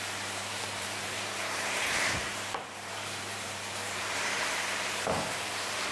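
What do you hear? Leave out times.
A frying pan of vegetables sizzling, with a knife chopping spring onions on a cutting board.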